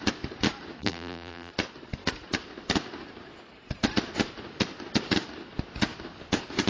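Fireworks going off: a rapid, irregular string of sharp bangs, roughly two or three a second, with a brief lull about three seconds in.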